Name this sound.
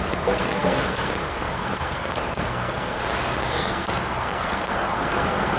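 keyboard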